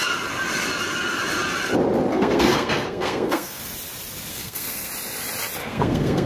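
Angle grinder cutting steel plate: a harsh, steady grinding noise. About two seconds in it breaks off into a run of other metal-workshop noises: rumbling machinery, and a steady hiss that fits a gas cutting torch slicing steel.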